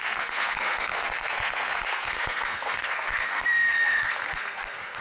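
Studio audience applauding: dense, steady clapping that eases off a little near the end.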